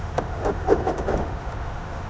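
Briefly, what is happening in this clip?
A lawn mower wheel, its bearings freshly greased, being worked back onto its axle by hand: faint rubbing and scattered light clicks.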